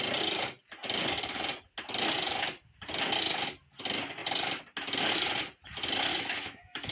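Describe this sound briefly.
Hand-cranked roller grape crusher with meshing gears, mounted over a plastic barrel, crushing grapes.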